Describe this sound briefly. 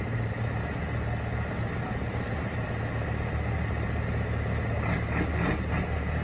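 Racing truck diesel engines running steadily, with no revving up or down.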